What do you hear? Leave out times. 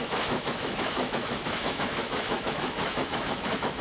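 A steam locomotive hauling its train up a gradient, heard from the moving train: a steady, loud mix of working steam and wheels clattering on the rails, with no break or change.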